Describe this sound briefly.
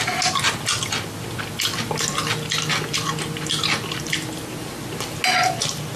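Close-up eating sounds.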